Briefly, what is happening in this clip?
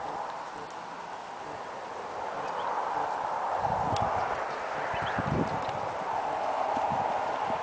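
Hoofbeats of a Tennessee Walking Horse mare gaiting under a rider on a dirt track: a continuous clip-clop.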